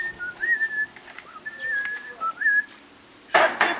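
A person whistling a short tune, a single clear note line that steps and slides between held notes and stops about three seconds in. Near the end comes a short, loud burst of noise.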